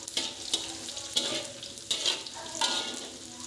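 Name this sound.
frying wok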